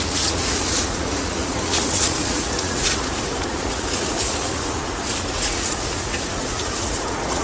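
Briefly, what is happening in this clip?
Knife blade cutting into a hazel stick.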